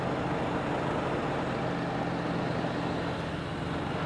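A motor vehicle's engine idling with a steady, even hum, over street traffic noise.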